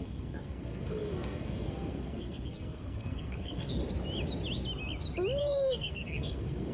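Outdoor park ambience: a steady low background hiss with small birds chirping in a quick run of short high notes through the middle. About five seconds in, a single louder hoot-like call briefly rises and falls.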